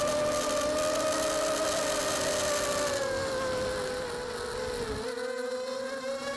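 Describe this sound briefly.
FPV quadcopter's brushless motors and propellers whining steadily, the pitch rising and falling as the throttle changes.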